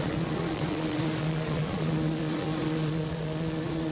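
Heat-treatment line machinery running with a steady mechanical hum of a few low held tones under an even hiss.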